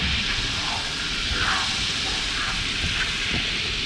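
Melted butter and flour sizzling in a skillet on the stove: a steady frying hiss as the roux cooks and thickens.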